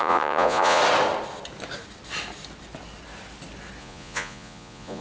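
The water still's removed cabinet lid being put down, a loud clattering scrape lasting about a second. A single sharp click follows a few seconds later.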